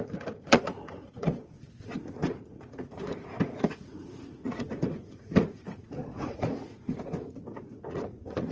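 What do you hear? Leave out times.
Plastic clicks, knocks and rattles of a multifunction printer being handled: its case and cord moved and its scanner lid lifted.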